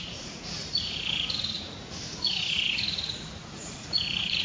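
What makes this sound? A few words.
animal call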